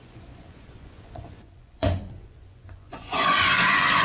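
A sharp click about one and a half seconds in as the plastic index cap is snapped into the top of the acrylic faucet handle, then a hissing rush lasting just over a second as the hand works the reassembled handle.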